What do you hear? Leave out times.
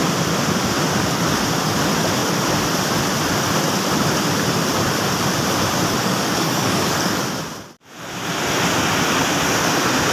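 Steady rush of a shallow, rocky river flowing fast over stones.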